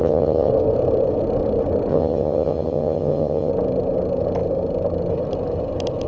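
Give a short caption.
Wind rush and tyre noise from a bicycle ride on asphalt, fading steadily as the bike slows.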